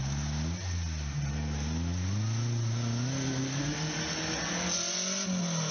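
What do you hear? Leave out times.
Off-road 4x4's engine revving hard under load as it climbs out of a mud-filled ditch, the pitch rising and falling with each burst of throttle.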